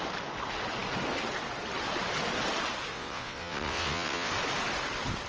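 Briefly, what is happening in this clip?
Sea surf washing onto the beach.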